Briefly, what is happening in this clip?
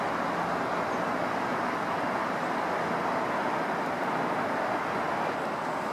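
Steady, even roar of road traffic, with a few faint high ticks.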